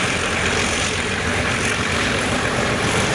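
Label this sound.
freight train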